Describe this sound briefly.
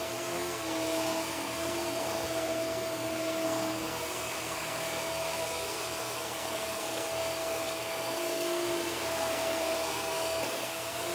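Upright vacuum cleaner running on carpet: a steady motor whine holding one pitch over the rush of suction, swelling and fading a little as it is pushed back and forth.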